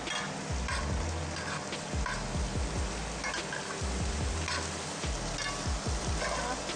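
Gnocchi frying in olive oil and butter in a sauté pan, with a steady sizzle. A utensil stirring them clicks and knocks against the pan every half second or so.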